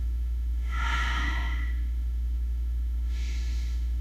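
A woman's audible breathing while holding a yoga boat pose: one breath about a second in and a shorter one near the end, over a steady low hum.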